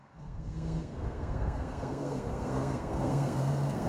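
Kia Sportage TT rally-raid car's engine running hard on a forest dirt track, quickly getting louder at the start, then loud and steady, with its engine note stepping in pitch a few times.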